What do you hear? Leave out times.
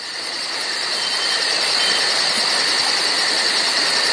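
Forest insect chorus.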